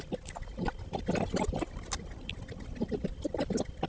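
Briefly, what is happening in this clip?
Sped-up sound of small plastic model kit parts being handled and fitted by hand: a quick jumble of clicks and scrapes in bursts.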